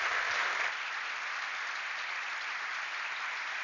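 A large audience applauding: steady, dense clapping that drops a little in loudness after about a second and then holds.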